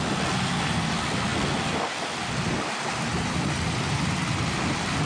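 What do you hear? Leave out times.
Engines of a line of old farm tractors running as they drive slowly past one after another, a low steady engine hum under a constant hiss.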